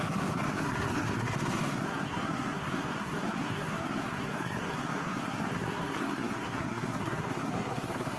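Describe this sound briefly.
Power tiller's single-cylinder diesel engine running under load as the tiller is driven over rice straw to thresh paddy, its pitch wavering up and down with the load.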